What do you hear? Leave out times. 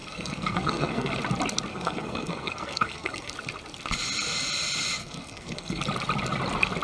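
Scuba diver breathing through a regulator underwater.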